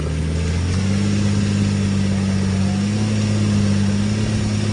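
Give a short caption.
Nissan Patrol's engine revving hard under load as the 4x4 climbs a muddy track.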